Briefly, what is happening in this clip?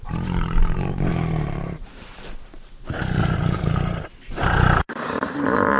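Tigers roaring and snarling in a series of deep, repeated calls.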